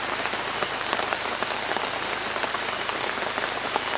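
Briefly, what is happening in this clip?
Heavy rain falling steadily, a dense, even patter of countless drops.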